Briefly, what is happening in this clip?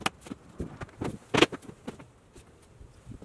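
Scattered knocks of plywood panels being pushed and fitted together into a cabinet.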